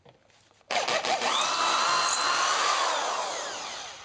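Electric drill starting up about a second in with a rising whine, running while drilling out a stripped exhaust-bolt hole in a scooter engine case with the Time-Sert kit's drill bit, then slowing and winding down near the end.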